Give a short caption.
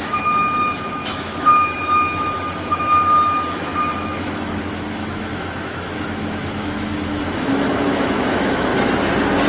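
Diesel engine of a New Holland compact track loader running steadily as it pushes a pulling tractor into a trailer on a tow bar.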